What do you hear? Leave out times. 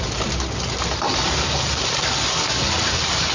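Egg and rice frying in a wok for Japanese fried rice, a steady sizzle.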